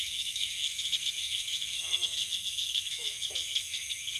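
Crickets chirping in a steady, rapidly pulsing chorus, with a few faint, short, lower calls underneath.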